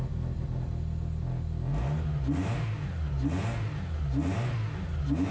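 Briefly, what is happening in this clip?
A car engine idling.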